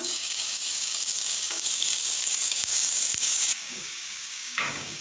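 Prawns tipped into a hot non-stick pan with a spoonful of oil, sizzling loudly as they hit the oil and release their water. About three and a half seconds in, the sizzle drops to a quieter, steady frying.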